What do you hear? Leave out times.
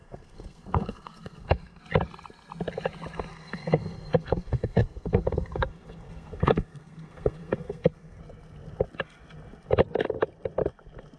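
Underwater sound of a freediving spearfisher: water sloshing and rushing against the camera housing, broken by many irregular knocks and clicks.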